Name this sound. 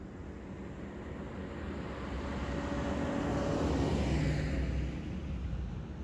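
tractor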